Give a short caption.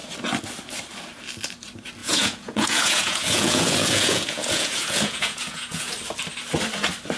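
A cardboard parcel box and its packaging being opened and unpacked by hand: the wrapping crinkles and tears in irregular bursts, with knocks and clicks from handling.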